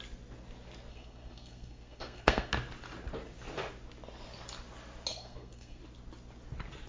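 Eating sounds at a table: forks and spoons clinking and scraping on plates, with a sharper knock or two about two and a half seconds in and a few lighter clicks after.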